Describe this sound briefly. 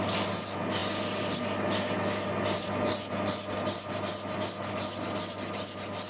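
Abrasive tape rubbed back and forth over a pitted steam-valve spindle turning in a metal lathe, polishing it: a rasping in quick even strokes over the lathe's steady hum.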